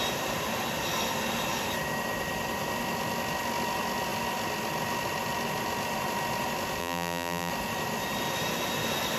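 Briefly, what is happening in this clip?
Belt sander running steadily with a motor whine while the edge of a sheet-steel pipe cone is ground flat and square against the belt. The grinding hiss swells several times as the piece is pressed on and eased off.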